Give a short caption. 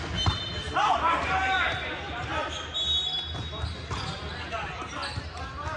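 Indoor volleyball play in a large echoing sports hall: sharp smacks of the ball being hit, short high squeaks of athletic shoes on the hardwood court, and players shouting calls.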